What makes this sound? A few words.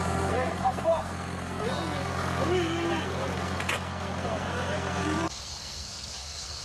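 truck engine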